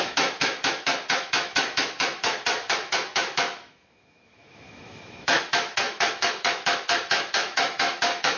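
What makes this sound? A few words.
hammer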